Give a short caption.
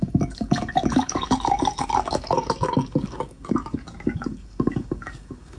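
Grapefruit-flavoured sparkling water poured from a bottle into a tall cup, the pitch of the pour rising as the cup fills.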